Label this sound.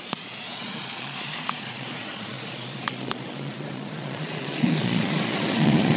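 thunderstorm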